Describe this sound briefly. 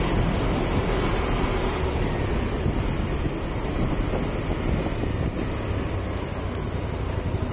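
Motor scooter under way in town traffic: a steady mix of its small engine, tyre and wind noise.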